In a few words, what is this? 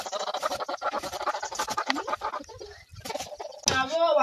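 chicken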